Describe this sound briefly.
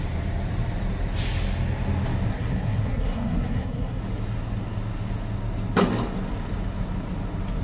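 Heavy diesel truck engine running steadily with a low hum.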